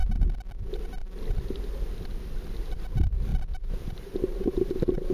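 Muffled underwater noise picked up by a waterproof pocket camera held below the surface: a low rumble of water moving against the camera, with uneven surges.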